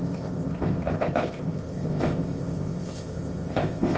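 Wooden spoon stirring thick soup in a stainless steel stockpot, knocking against the pot's side in a series of irregular soft knocks, over a steady low hum.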